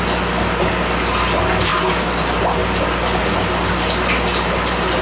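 Fish room ambience: a steady low hum of aquarium equipment with running water, and scattered faint drips and small splashes.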